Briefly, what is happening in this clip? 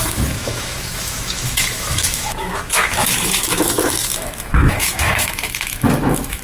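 Kitchen utensil clatter: metal tongs and a spatula knocking against steel food trays, a steel bowl and a frying pan.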